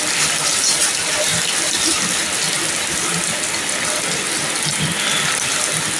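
Rain falling steadily, a faint even hiss with scattered ticks of individual drops.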